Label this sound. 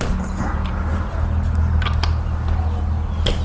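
hand tools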